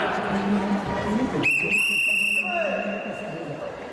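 A single whistle blast, one steady high note lasting about a second and trailing off, signalling a halt in the kumite sparring bout, over hall chatter.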